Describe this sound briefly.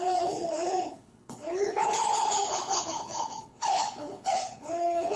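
A baby laughing and squealing in many short, high-pitched bursts, the pitch climbing and falling.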